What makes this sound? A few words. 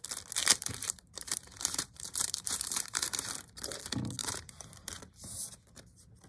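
packaging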